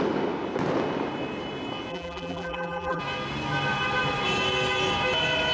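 A firework bang about a second in, then many car horns honking at once from the street below, several steady tones together that get louder from about halfway.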